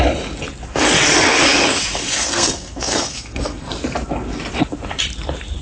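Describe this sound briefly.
Close-up eating of curry-coated chicken by hand: meat torn off the bone and bitten, with wet chewing, crunching and many sharp clicks of the mouth.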